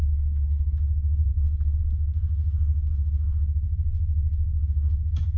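Steady low drone of the Lite Cat 2 catamaran ferry's engines, heard inside its passenger cabin, with two sharp clicks near the end.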